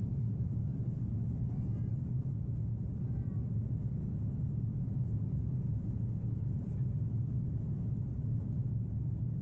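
Steady, low-pitched cabin noise of an Airbus A330-223 in flight, heard from a window seat beside the wing: its Pratt & Whitney PW4000 turbofans and the air rushing over the fuselage make an even rumble with no change in level.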